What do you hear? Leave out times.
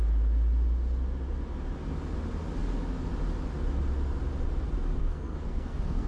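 Low rumble of a car driving, swelling and easing several times.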